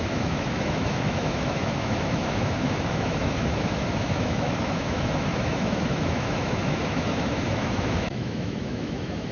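River water rushing steadily over rocks, a dense even roar of white water. It becomes a little quieter and thinner from about eight and a half seconds in.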